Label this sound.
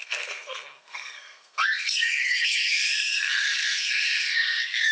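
toddler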